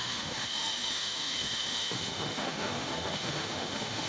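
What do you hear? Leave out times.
Sawmill band saw running with a steady high whine while its blade cuts through a raw log fed by hand.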